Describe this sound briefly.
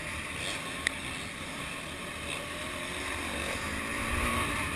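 Dirt bike engine heard from onboard, revving up and easing off again and again as the bike accelerates and slows along a dirt motocross track, with heavy wind buffeting on the camera microphone.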